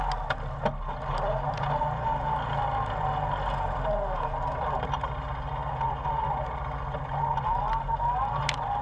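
ATV engine running under way on a rocky dirt trail, its pitch wavering as the throttle changes, with a few sharp knocks and clicks from the bumpy ride.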